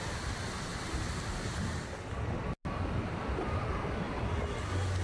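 Steady rushing noise of water spraying and splashing from a water-park play structure, with low rumbling underneath; the sound cuts out for an instant about two and a half seconds in.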